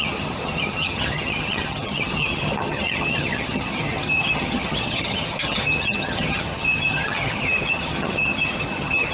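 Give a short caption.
Small birds chirping repeatedly over a steady outdoor background, with a few scattered knocks.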